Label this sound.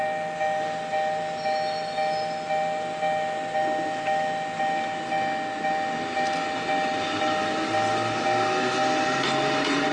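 crossing bell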